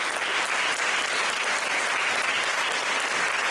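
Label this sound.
audience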